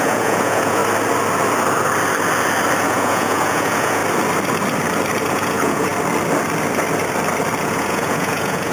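Curtiss P-40's Allison V-12 engine and propeller running, heard from inside the cockpit as the fighter rolls along the runway: a loud, steady mix of engine noise and rushing air.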